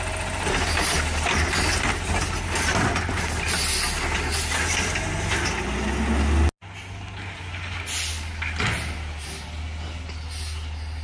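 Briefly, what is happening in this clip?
Automated side-loader garbage truck at work: the diesel engine runs steadily under the knocks and clatter of carts being lifted and dumped. After a cut.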